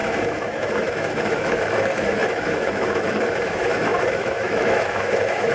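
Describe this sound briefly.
Lyn Weber HG-1 hand coffee grinder's 83 mm Mazzer conical burrs grinding whole coffee beans as the crank is turned, a steady unbroken grind, with the burrs set at zero.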